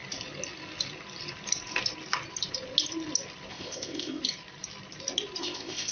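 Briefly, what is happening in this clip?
A cheese corn ball deep-frying in very hot oil in a steel kadai: a steady sizzle with frequent crackling pops.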